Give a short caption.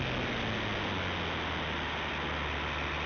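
Electric motor and propeller of an RC Hobbyzone Super Cub LP heard from an onboard camera, a loud buzzing drone with a higher whine over heavy wind rush.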